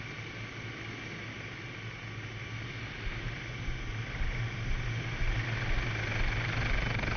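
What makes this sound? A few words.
helicopter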